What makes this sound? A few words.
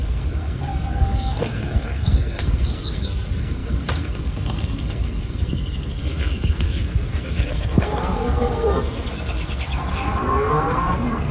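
running water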